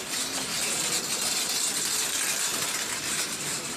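Ambient noise of a busy pedestrian shopping street, a steady hiss with no clear voices that swells to its loudest a little past the middle.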